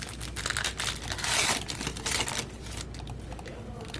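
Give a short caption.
Soft, scattered crinkling and rustling of foil card-pack wrappers being handled, in short irregular bursts with quiet gaps between.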